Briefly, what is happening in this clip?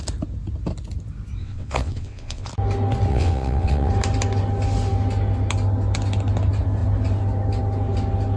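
Paper and cardboard packaging being handled: rustling, tearing and scratching with scattered sharp clicks and taps.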